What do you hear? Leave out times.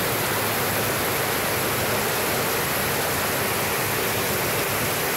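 Very heavy monsoon rain in a loud, steady downpour on corrugated tin roofs and foliage, with runoff streaming off the roof edges.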